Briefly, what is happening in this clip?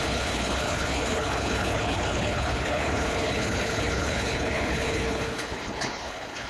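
Concrete pump truck's engine running steadily with a constant whine and deep rumble as concrete is pumped through the boom.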